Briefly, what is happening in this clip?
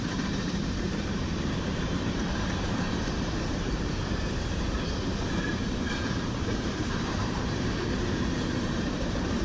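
Freight train of covered hopper cars rolling past close by: a steady, loud rumble and clatter of steel wheels on the rails.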